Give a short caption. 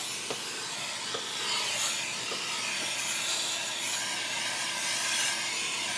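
Shop vac with a brush attachment vacuuming dust from an RV air conditioner's condenser coils.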